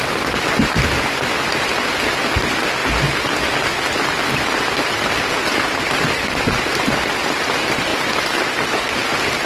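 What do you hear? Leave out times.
Steady rain falling on rainforest foliage, an even hiss with scattered sharp taps of drops, a few of them louder.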